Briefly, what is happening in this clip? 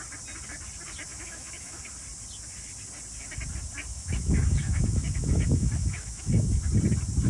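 A flock of ducks and geese calling, many short quacks and honks over a steady high hiss.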